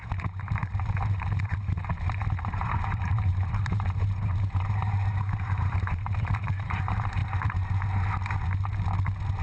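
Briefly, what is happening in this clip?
Mountain bike riding down a bumpy dirt trail, heard from a camera on the bike: a constant low rumble of wind and vibration on the microphone, with continual rattles and knocks as the bike jolts over the ground.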